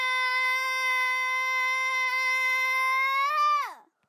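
A child's voice holding one long, loud, high scream for about four seconds, steady in pitch, rising slightly and then dropping away as it cuts off near the end.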